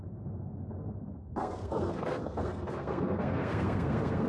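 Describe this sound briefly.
Deep rumbling.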